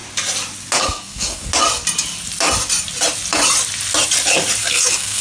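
A metal spatula scrapes and clinks against a steel kadai, about every half second and irregularly. Chopped spring onion whites and ginger-garlic paste are being stir-fried in hot oil, which keeps up a steady sizzle underneath.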